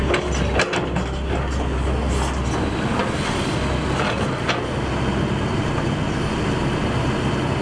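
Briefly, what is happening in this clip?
Shantui ME210LC-1 crawler excavator's diesel engine running under load as it digs, its note swelling and easing with the work.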